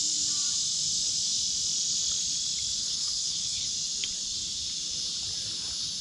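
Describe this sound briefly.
Steady, high-pitched chorus of insects droning from the riverside trees, over a low rumble.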